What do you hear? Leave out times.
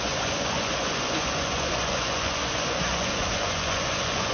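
Steady rush of water spilling over rocks in a small cascade, with a low rumble coming and going underneath.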